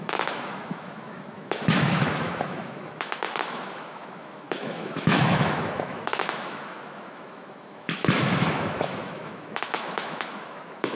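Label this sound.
fireworks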